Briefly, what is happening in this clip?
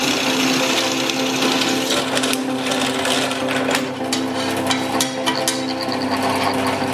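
Benchtop drill press running steadily as its twist drill bit cuts into a steel block, a constant motor hum under the scraping of the cut.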